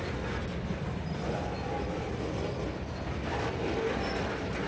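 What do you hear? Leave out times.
BNSF freight cars rolling past at close range, steel wheels running over the rail joints with a steady rumble and clatter.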